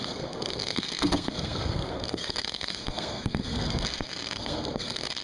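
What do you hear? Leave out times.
Aerial firework shells launching from mortar racks at close range and bursting overhead: a dense run of bangs and crackle.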